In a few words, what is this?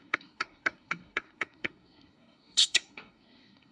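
francolin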